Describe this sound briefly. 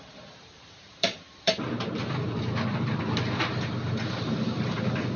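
Two sharp clicks.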